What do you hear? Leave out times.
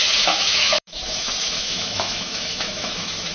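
Green chillies sizzling and spitting in hot oil in an aluminium pot, stirred with a steel spoon that clicks lightly against the pot.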